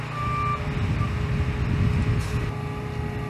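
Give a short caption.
Heavy-haul truck's diesel engine running steadily at low revs.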